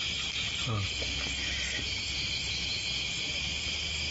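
Night insect chorus: a steady high buzzing with a regular chirp repeating about three times a second. A short voice sound comes about half a second in.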